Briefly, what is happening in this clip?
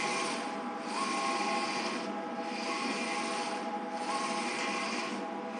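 Eco-solvent wide-format printer printing.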